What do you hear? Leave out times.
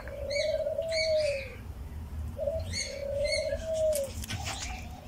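A dove cooing.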